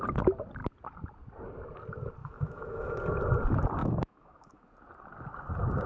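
Muffled underwater rumble of moving water heard below the surface, with a few sharp clicks and knocks. The sound drops off suddenly about four seconds in and then slowly builds again.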